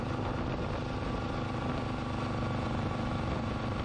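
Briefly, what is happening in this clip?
Pulley-swapped 1996 Murray lawn tractor's 12 hp Briggs & Stratton engine running hard while the tractor drives along a road.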